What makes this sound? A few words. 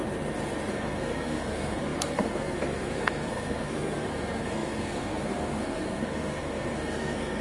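spoon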